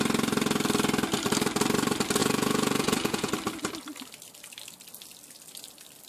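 Old Johnson two-stroke outboard motor running with a rapid, steady firing beat. Its firing then grows uneven and slows, and it stops about three and a half seconds in, leaving only faint background noise with a few light clicks.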